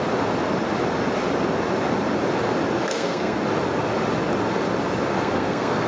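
Steady, even rushing noise with no let-up, with one short sharp click about two and a half seconds in.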